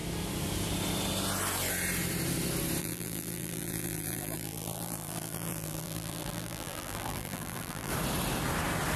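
An engine running steadily with a low hum that shifts slightly in pitch about two seconds in.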